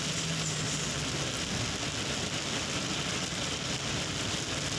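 A vehicle's engine hums steadily under an even hiss of heavy rain and wet road, heard from inside the cab.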